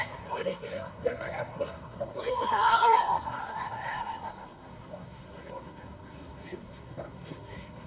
This place will be (most probably) soon destroyed. The real estate developer Matexi plans to build luxury housing on an area of more than 2 hectares of green space in the heart of the city of Liege.
In the meantime, kids are playing around, they imagine some stories and some souls in the building.
(we were recording from the window and they were in the grass below)
Wallonie, België / Belgique / Belgien, 7 July, 16:54